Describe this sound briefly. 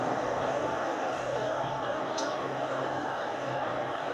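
Outdoor background of steady hiss and low hum.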